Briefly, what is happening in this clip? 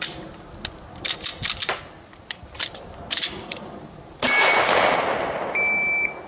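Shot-timer beep.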